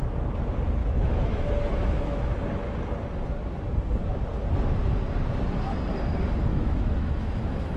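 Busy city street traffic heard from a moving bicycle: a steady rumble of engines and tyres on wet road, with wind buffeting the microphone.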